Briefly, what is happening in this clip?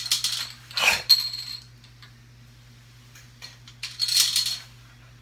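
Plastic Connect 4 checkers dropped one at a time into the upright grid, each clattering down its column; about four drops, over a low steady hum.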